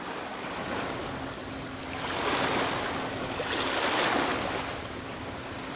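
Ocean surf: a steady rush of water that swells twice, about two and three and a half seconds in, then settles.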